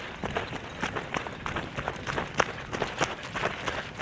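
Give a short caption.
Running footsteps of a person jogging over leaf-littered grass and dirt: a quick, uneven run of short thuds and rustles.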